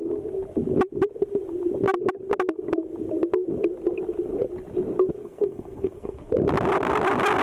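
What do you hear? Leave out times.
Sound picked up underwater in a swimming pool: a steady low hum with a run of sharp clicks and taps as a finger presses repair putty into a leak on the pool wall.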